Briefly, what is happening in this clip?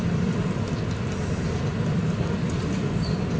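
A steady low rumbling noise with no clear events.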